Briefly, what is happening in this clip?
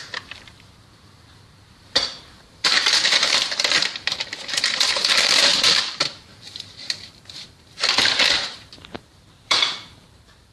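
Rough, forceful handling of sandwich things on a table.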